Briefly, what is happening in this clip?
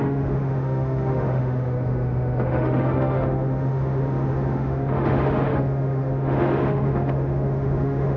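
Small outboard motor driving an inflatable boat, running steadily at high throttle with rushing bursts over it.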